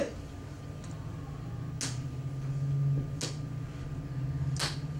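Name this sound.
click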